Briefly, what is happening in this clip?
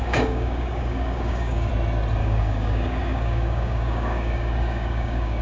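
Heavy diesel machinery of an excavator loading a dump truck, its engine running steadily with a deep drone.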